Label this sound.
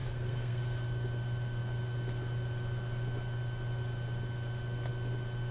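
hum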